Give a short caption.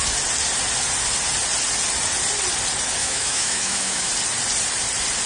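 Heavy rain falling steadily, a dense even hiss of rain on the ground.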